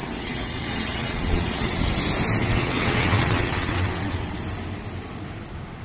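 De Havilland Canada Dash 8-400 turboprop passing low on approach, its two Pratt & Whitney PW150A engines and propellers droning with a high whine. The sound swells to its loudest about three seconds in, with the whine slowly dropping in pitch, then fades as the airliner moves away toward the runway.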